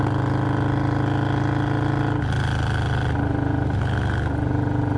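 Stage 2 Harley-Davidson Milwaukee-Eight 117 V-twin running at a steady, even pitch under way on the motorcycle.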